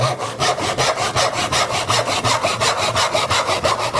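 Backsaw crosscutting a length of 2x1 pine by hand, in quick, even strokes at about five a second.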